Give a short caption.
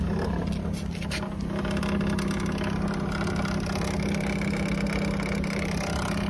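Nissan Altima engine idling through a homemade exhaust extension of taped-together sheet-metal duct pipe: a steady low drone.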